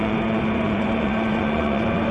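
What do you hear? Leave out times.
Radio-controlled model airplane's motor and propeller running steadily at constant power in flight, heard close up from a camera mounted under the wing.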